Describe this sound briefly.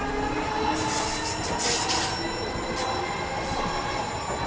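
SL X60B electric commuter train pulling away, its traction motors whining in a stack of tones that rise steadily in pitch as it accelerates, over wheel-on-rail noise.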